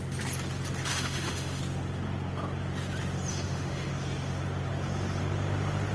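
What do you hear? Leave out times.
A motor engine idling with a steady low hum.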